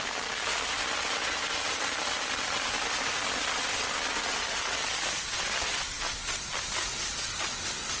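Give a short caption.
Water spraying from a toy fire truck's nozzle onto smouldering burnt paper: a steady hiss.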